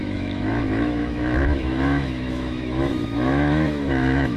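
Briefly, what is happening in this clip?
Dirt bike engine heard close up from on board, its pitch rising and falling again and again as the throttle is opened and closed while riding along a dirt trail.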